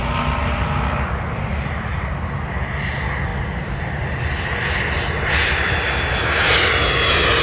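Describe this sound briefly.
Business jet on approach to land passing low overhead.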